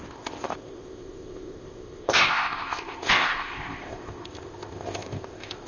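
Two shotgun shots about a second apart, each trailing off in an echo, fired at wood pigeons flying over.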